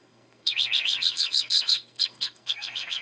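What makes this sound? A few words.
cockatiel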